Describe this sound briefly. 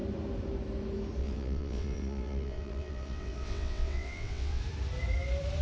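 Electric commuter trains in an underground station: the low rumble of a train moving along the platform.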